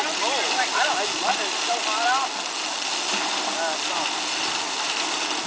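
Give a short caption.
Large fountain jet spraying and falling back into its basin: a steady rush of water. People's voices talk on and off over it.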